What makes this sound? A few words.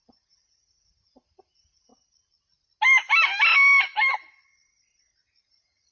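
rooster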